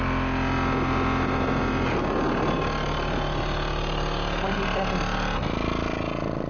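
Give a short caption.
Car-audio subwoofers playing sustained bass at competition level during an SPL metering run, one steady deep tone with many overtones.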